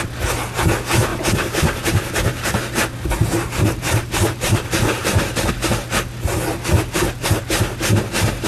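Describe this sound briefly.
Hands working baguette dough on a floured silicone mat. A few soft presses and pats come first.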